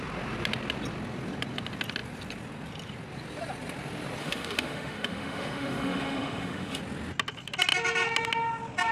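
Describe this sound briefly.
Hand carving gouges and chisels cutting into wood, in many short clicks and scrapes, over steady traffic noise.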